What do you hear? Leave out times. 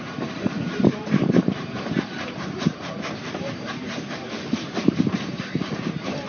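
Railway train rolling on jointed track, a steady rumble with the wheels clicking over the rail joints.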